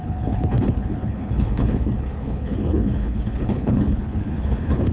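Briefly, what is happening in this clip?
Running noise of a moving train heard from inside the passenger car: a steady low rumble of wheels on rail with scattered short knocks and clatter.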